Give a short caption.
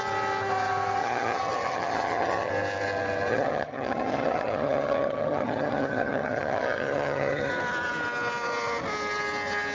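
Several racing motorcycle engines at high revs through a corner, their pitches rising and falling as the riders brake, shift and accelerate, loud and continuous.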